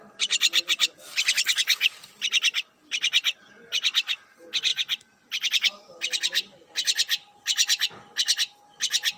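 Jungle myna calling: short bursts of rapid, high, chattering notes, repeated a little more than once a second.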